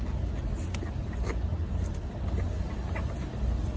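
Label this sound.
puppy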